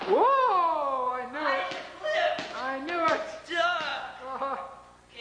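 Voices talking and calling out, with one long exclamation that rises and then falls about half a second in. A few sharp thumps from the basketball play at the indoor hoop cut through, one near the start and one a little before the middle.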